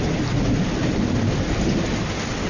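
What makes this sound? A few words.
rain and thunder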